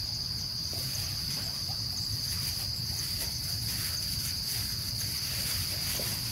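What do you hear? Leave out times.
Insect chorus, likely crickets, as a steady, faint, high-pitched trilling drone, with scattered faint clicks in roughly the first two-thirds.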